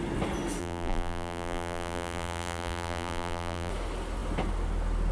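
ScotRail Class 158 diesel multiple unit passing close by, its diesel engine running with a steady low rumble. Its wheels click sharply over rail joints a few times, and there is a brief high-pitched squeal near the end.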